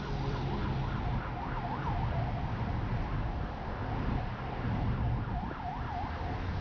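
Emergency vehicle siren wailing rapidly up and down in two spells, near the start and again about four and a half seconds in, over a steady rumble of street traffic.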